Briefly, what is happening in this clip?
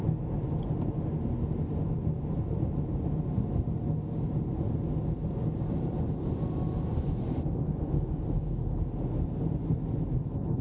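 Car driving on a highway: a steady low rumble of road and engine noise that keeps on without a break.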